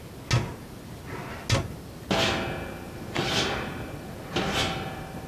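Demonstration of dishes rattling inside a running dishwasher: two sharp, dry knocks of wooden or plastic items, then, from about two seconds in, three metallic clanks that ring and fade. Thin metal, wood or plastic tableware makes this normal sound; it is not a sign of a faulty machine.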